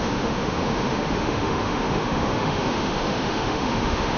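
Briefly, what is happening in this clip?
Ocean surf washing steadily on the beach.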